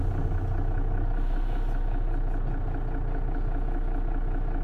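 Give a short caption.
Mercedes-Benz Citaro Facelift city bus engine running steadily, heard from on board the bus.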